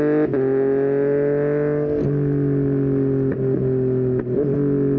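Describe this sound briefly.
Yamaha MT-09 inline-three engine through a Yoshimura R55 slip-on exhaust, ridden under acceleration.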